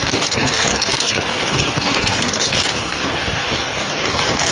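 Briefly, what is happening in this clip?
Mountain bike being ridden over dirt and pavement, heard from a camera mounted on the bike: steady tyre and wind noise, with rattles and knocks from bumps.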